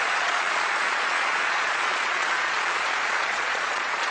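Large audience applauding steadily, easing off slightly near the end.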